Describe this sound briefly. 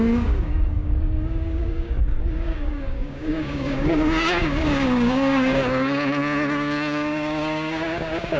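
Rally cars driven flat out one after another, their engines revving hard up through the gears and dropping back at each shift or lift as they pass.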